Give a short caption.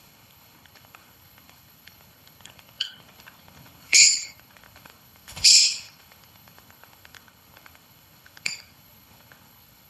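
Pet lovebirds, a peach-faced and a Fischer's lovebird, giving four short, high-pitched chirps.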